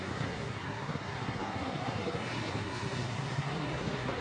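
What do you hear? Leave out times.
City street traffic heard from a scooter: a steady noise of cars and motor scooters on wet roads.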